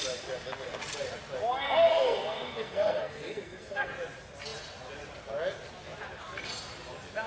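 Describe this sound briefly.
Indistinct voices of people talking nearby, not picked up as words.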